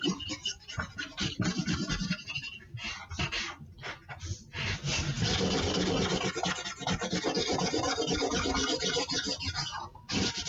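Felt-tip marker scribbling rapidly back and forth on paper as a sheet is coloured in solid. The strokes thin out and break around three to five seconds in, run on steadily, then stop near the end.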